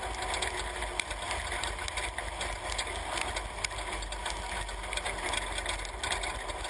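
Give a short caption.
Class 3 off-road race truck driving on a dirt road, heard from inside the cab: the engine runs at a steady pitch under a deep rumble of road noise.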